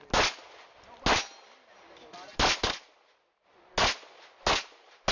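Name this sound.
handgun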